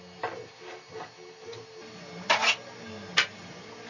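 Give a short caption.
A 3D-printed plastic model airplane being handled on a workbench: a few sharp clicks and knocks as the light plastic airframe is picked up and set down.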